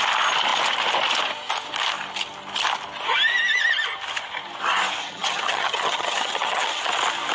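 Horses galloping, with hooves pounding irregularly throughout. A horse neighs once, a wavering call about a second long, starting about three and a half seconds in.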